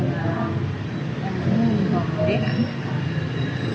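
A woman's voice talking in conversation, over a steady low background rumble.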